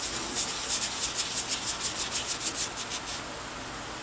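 A cotton cloth is rubbing quickly back and forth over the black enamel finish of a Singer 221 Featherweight sewing machine, buffing the haze of cleaner wax off it. The strokes are faint, about six a second, and stop about three and a half seconds in.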